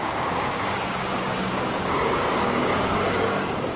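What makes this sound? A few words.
traffic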